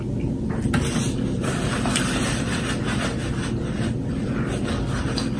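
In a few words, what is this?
paper napkin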